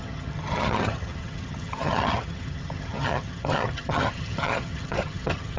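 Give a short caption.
Chopped onions sizzling in hot butter in a frying pan on a hob, the sizzle swelling in short hissing bursts.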